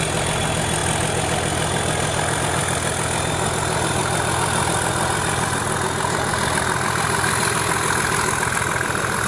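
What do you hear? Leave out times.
DRS Class 37 diesel locomotive 37419 working hard under power, its English Electric V12 engine running with a loud, steady low rumble and a high turbocharger whistle on top.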